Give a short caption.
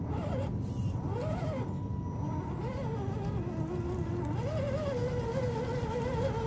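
Electric motor and gears of a radio-controlled scale crawler truck whining in short bursts that rise and fall in pitch with the throttle.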